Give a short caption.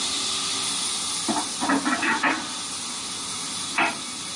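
A steady high hiss throughout.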